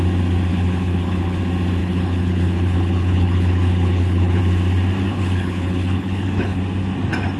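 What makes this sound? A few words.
excavator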